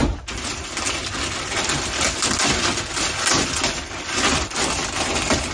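Clear plastic packaging crinkling and rustling as it is handled and pulled open, with sharper crackles about two and three seconds in.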